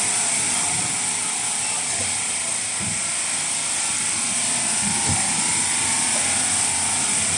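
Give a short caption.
4D HIFU beauty machine and its cartridge handpiece running: a steady mechanical whir and hiss, with a few scattered clicks.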